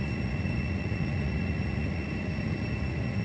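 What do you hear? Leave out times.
Steady low roar of a heavy downpour, with a faint, steady high-pitched whine under it.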